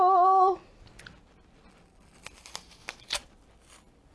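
A woman's held, wavering sung note ends within the first second. Then come crisp crunching snaps of teeth biting into a raw red apple, one about a second in and a quick cluster two to three seconds in.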